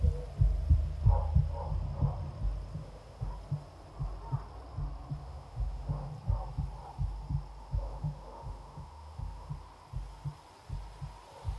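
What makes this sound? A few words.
thumping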